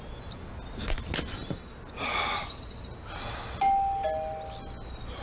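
Two sharp smacks a quarter second apart about a second in, then a two-tone doorbell chime about four seconds in: a higher ding followed by a lower dong, each fading away.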